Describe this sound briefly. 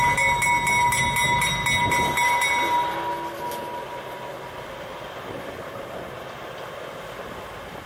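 1948 GE 25-ton diesel switcher locomotive running and moving along the track, with a steady high whine over the engine rumble.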